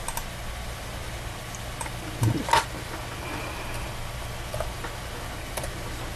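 Scattered clicks of a computer mouse and keyboard, with one sharper, louder click about two and a half seconds in, over a faint steady low hum.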